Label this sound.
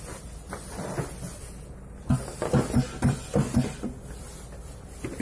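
plastic helmet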